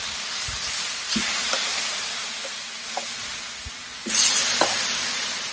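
Pineapple slices sizzling on a hot cast iron griddle pan. The sizzle flares up loudly about four seconds in as another slice is laid on with tongs, then slowly fades, with a few light clicks of the tongs.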